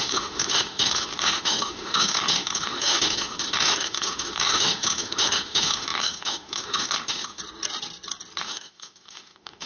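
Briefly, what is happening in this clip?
Steel ball bearings rolling and clattering along the brass-rod tracks of a wooden marble machine: a dense, continuous run of metallic clicks and clinks as the balls drop, hit rails and knock together.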